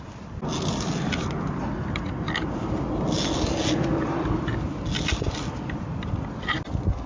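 A hand auger drill bit with a wooden T-handle being turned into the end grain of a log, a steady grinding scrape of the bit cutting into the wood that starts about half a second in. Two sharp clicks come in the second half.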